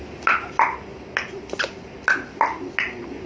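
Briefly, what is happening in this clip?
A child making a string of sharp mouth clicks, about ten at an uneven pace, each with a short hollow ring that drops in pitch.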